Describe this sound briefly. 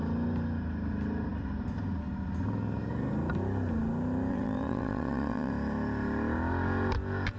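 Quad engine running under way on a dirt trail.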